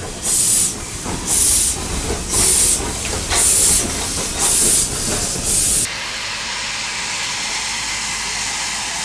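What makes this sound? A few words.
steam locomotive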